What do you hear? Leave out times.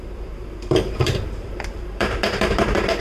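Spatula and steel mixing bowl knocking together as the last cake batter is scraped out into an aluminium cake tin.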